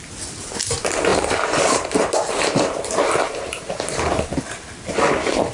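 Close-miked rustling and crinkling of soft fabric being handled, a scrunchie and a silk headband, with irregular small crackles throughout.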